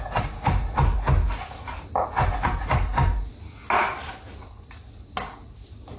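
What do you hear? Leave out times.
Chef's knife chopping bunched callaloo leaves on a wooden cutting board.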